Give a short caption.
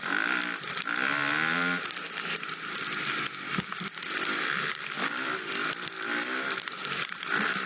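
Husqvarna FX 350 dirt bike's four-stroke engine being ridden off-road, its revs rising and falling again and again under the throttle. Frequent sharp clicks and knocks from the bike and terrain run through it.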